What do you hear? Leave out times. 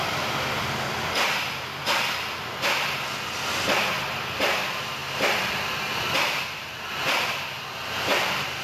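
AC TIG welding arc on 6061 aluminium from a Miller Syncrowave 250, buzzing steadily.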